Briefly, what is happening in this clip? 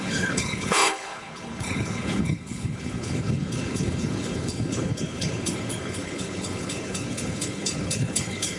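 Railroad grade-crossing bell ringing rapidly and evenly over a diesel locomotive's engine idling.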